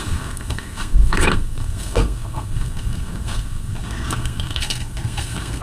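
Markers clattering in a ceramic mug as it is moved against the microphone, the loudest sound, right at the start. Scattered knocks and rustling follow as things are handled and moved about.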